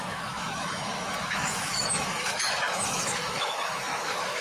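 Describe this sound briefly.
A Fendt 720 Vario tractor runs steadily while pulling a working Kayhan Ertugrul KE520 small square baler and a Bale Baron 4245T accumulator through hay.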